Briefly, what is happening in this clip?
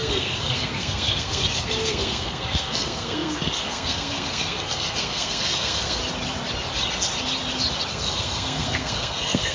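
Mixed farmyard fowl calling.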